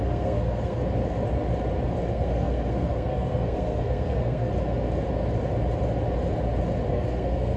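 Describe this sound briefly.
Inside an ET127 series electric train standing at a station: the steady low hum of its onboard equipment.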